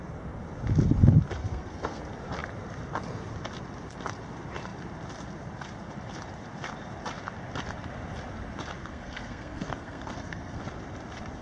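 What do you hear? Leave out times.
A hiker's footsteps on a trail path, irregular short crunches and clicks over a steady outdoor hiss.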